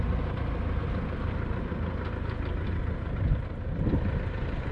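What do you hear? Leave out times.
1954 MAN 4x4 tractor's diesel engine running as the tractor is driven across the yard.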